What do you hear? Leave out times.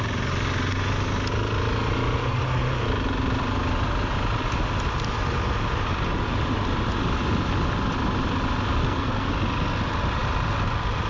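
Adventure motorcycle's engine running steadily while riding a dirt track, under a constant noisy rush.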